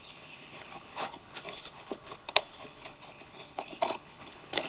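Hand chisel cutting into a small carved wooden dish: irregular sharp cracks and taps as the blade bites and shaves the wood, the loudest about halfway through.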